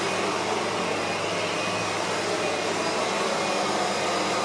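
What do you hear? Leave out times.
Kirby G3 upright vacuum cleaner running steadily with its floor-buffing head fitted, buffing wax off a laminate floor.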